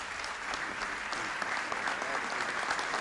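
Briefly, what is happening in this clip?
Large audience applauding to welcome a speaker who has just been introduced.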